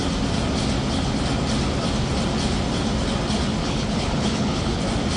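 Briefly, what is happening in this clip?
Container ship's engine room at sea: the main diesel engine and surrounding machinery running, a loud steady drone with a low hum. Its tone changes abruptly a few times.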